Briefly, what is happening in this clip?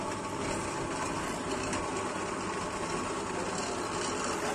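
A workshop machine's electric motor running steadily with a hum.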